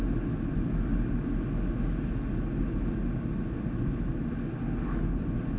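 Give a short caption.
Car driving steadily at road speed, heard from inside the cabin: an even low rumble of road and engine noise.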